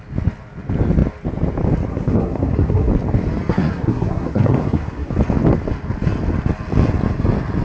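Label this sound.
wind noise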